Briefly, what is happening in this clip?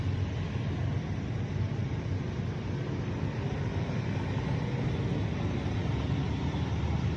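Steady low rumble of street traffic: the engines of motorbikes and slow-moving float vehicles running.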